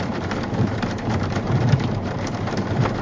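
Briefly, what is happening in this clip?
Heavy rain falling steadily, a dense patter of drops striking, with a low rumble underneath.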